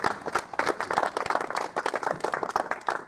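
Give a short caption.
A group of people applauding, many hands clapping together.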